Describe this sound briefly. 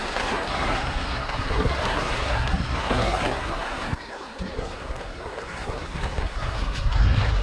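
River water rushing and lapping around a fishing kayak drifting in a shallow current, with wind buffeting the microphone as a low rumble.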